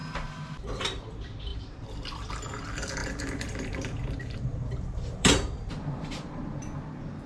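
Liquid poured from a stainless steel kettle into a glass tea glass, the pitch rising as the glass fills. A single sharp clink comes about five and a half seconds in.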